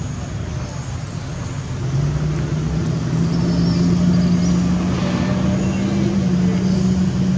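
Motor vehicle engine running, with a low steady hum that rises in pitch and grows louder about two seconds in, then holds steady.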